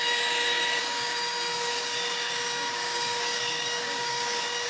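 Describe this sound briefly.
CNC router spindle whining steadily over a hiss of cutting as a small end mill routes a bowtie-shaped pocket into a hardwood cutting board.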